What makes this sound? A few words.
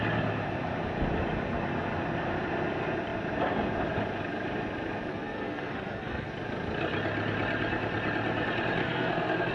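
engine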